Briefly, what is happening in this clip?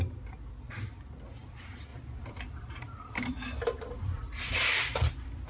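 Metal hex keys being handled and slid into a plastic holder.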